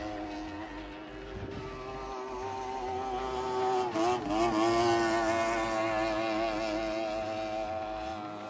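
Racing tunnel-hull powerboat's outboard engine running flat out at high revs, a steady high-pitched whine that briefly dips and wobbles in pitch about four seconds in as the boat passes.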